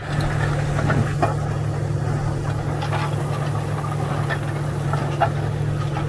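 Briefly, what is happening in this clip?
Tractor engine running steadily while pulling a plough through the soil, heard from inside the cab as a constant drone.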